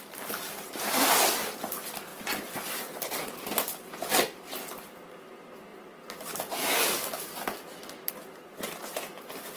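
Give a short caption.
Tape-wrapped cardboard packaging being pulled and torn open by hand, with crackling tape and plastic wrap and scattered clicks.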